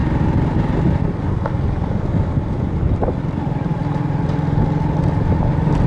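Motorcycle engine running at a steady pitch while riding along a dirt track, with wind on the microphone and a couple of light knocks.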